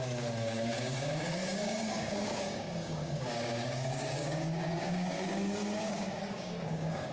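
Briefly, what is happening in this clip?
Rally car engine revving hard, its pitch climbing and dropping several times as it accelerates and lifts off.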